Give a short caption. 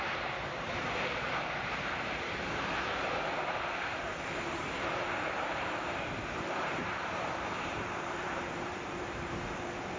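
Jet engines of a Boeing 787 Dreamliner at the runway: a steady rushing engine sound with a constant hum underneath.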